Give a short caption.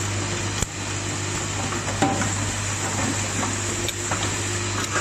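Automatic assembly machine for plastic medical connectors and caps running: a steady hum under a constant clatter of small plastic parts and irregular clicks and clacks of the assembly mechanisms.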